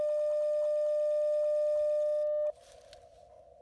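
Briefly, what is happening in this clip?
Icom IC-705 transceiver sounding a steady single-pitch CW tone while it sends a tuning carrier for the mAT-705Plus automatic antenna tuner to match the antenna on 6 meters.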